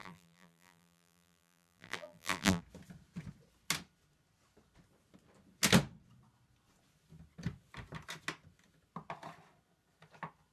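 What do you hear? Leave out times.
Dog food being scooped from a plastic storage bin into dog bowls: a string of sharp knocks and clatters, with longer rattling pours of food.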